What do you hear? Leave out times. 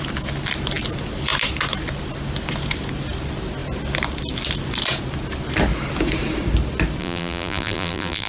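Hands handling wrapped candy rolls and sticky tape against a plastic drink bottle: scattered small taps, clicks and crinkles.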